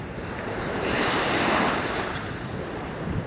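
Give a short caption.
Small waves washing up onto a sandy beach.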